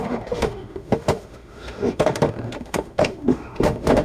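Sharp plastic clicks and knocks, irregular and roughly once a second, as the scanner/document-feeder unit of an Epson WF-4740 inkjet printer is worked loose from its housing by hand.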